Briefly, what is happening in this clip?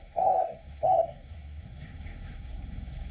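Spotted dove (tekukur) cooing.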